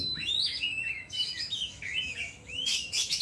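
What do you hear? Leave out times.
Oriental magpie-robin (kacer) singing loudly in a long, fast, varied run of whistles, trills and harsh notes.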